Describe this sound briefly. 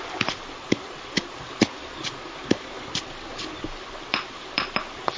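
Pestle pounding chilies and garlic in a stone mortar.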